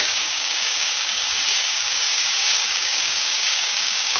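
Sliced potatoes sizzling in hot oil in a frying pan as they are stirred with a spatula, with a brief clatter of the spatula on the pan near the end.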